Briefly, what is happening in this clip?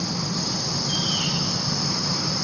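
Steady, high-pitched night insect chorus of crickets trilling.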